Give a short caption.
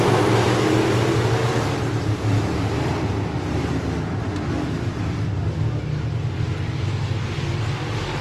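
A pack of short-track stock cars racing around an asphalt oval, their engines running hard together.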